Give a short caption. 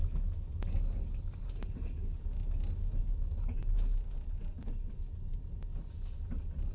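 Passenger train running, heard from on board: a steady low rumble of wheels on rails, with a few faint clicks and rattles.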